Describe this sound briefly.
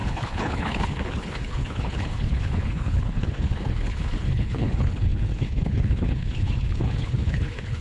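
Mountain bike riding down a dirt trail.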